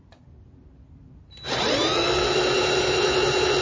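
20 V cordless drill starting about one and a half seconds in, rising quickly in pitch, then running steadily at full speed while turning a wind turbine generator's shaft at about 500 RPM.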